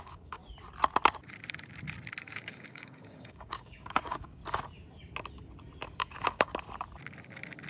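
Small hand screwdriver turning screws into a plastic toy car chassis: irregular clicks and scrapes of metal on plastic as the screws are tightened.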